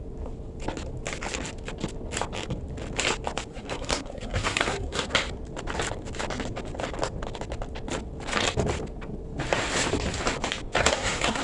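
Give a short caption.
Stiff, shiny gele head-tie fabric rustling and crinkling as hands fold, pleat and tuck it. The rustles come quick and irregular, with a few short pauses.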